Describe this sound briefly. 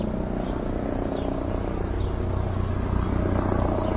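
Outdoor ambience: a steady low hum with faint, short high-pitched chirps scattered through it.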